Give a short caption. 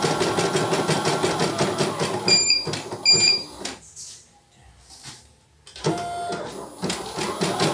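CNY E900 computerized embroidery machine stitching with a fast, steady needle rhythm.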